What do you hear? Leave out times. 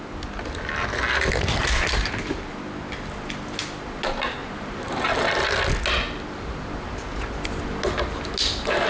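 Plastic toy trucks rolling down a wooden board on their plastic wheels, with repeated knocks and clatter as they are set down and tumble into a slit sheet of paper, which rustles.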